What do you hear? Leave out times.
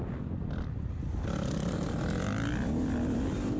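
Motocross bike engine revving hard and easing off again and again.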